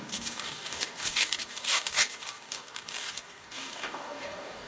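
A baseball card pack wrapper being torn open and crinkled: a run of rustling crinkles lasting about three and a half seconds, loudest around the middle, then stopping.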